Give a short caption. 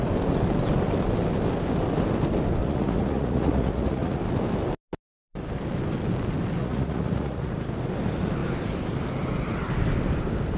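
Wind buffeting the microphone while riding a motorcycle, mixed with a steady rumble of engine and road noise.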